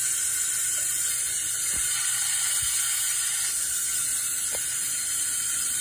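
Compressed air hissing steadily through a venturi-type cooling-system vacuum refill tool as it pulls a vacuum on the engine's cooling system ahead of the coolant refill.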